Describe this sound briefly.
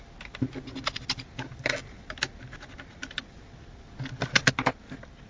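Clusters of sharp clicks, taps and a few dull knocks from a robot vacuum's opened plastic housing being turned and gripped by hand while its 18650 lithium-ion cell is worked out of its holder.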